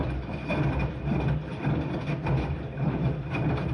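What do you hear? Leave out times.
Siemens iQ 300 front-loading washing machine in its wash cycle: the drum turns, tumbling wet laundry and sudsy water with uneven thuds and sloshing over a steady motor whine.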